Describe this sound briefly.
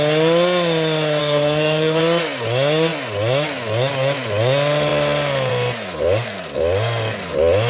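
Husqvarna 395XP two-stroke chainsaw running at low revs.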